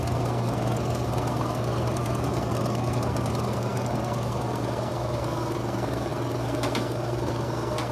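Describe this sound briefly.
Hydrovac analyzer brake-booster test machine running steadily with a low motor hum while it holds a brake booster under vacuum and hydraulic pressure.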